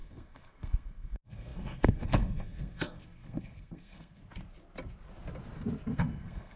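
Scattered clicks and knocks of tools and metal parts being handled during work on a diesel fuel filter and its lines, the loudest about one and a half and two and a half seconds in. The sound cuts out completely for a moment about a second in.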